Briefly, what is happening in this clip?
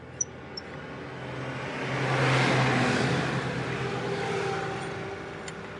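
Sharp metallic clinks and light scrapes of a steel four-way cross lug wrench and lug nuts as a car wheel's nuts are worked.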